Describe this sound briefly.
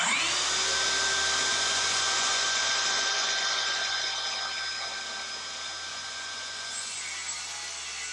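Electric power saw spinning up and cutting off the corner of a wooden slab, a steady high whine.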